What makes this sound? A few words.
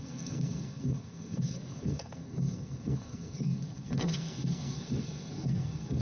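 footsteps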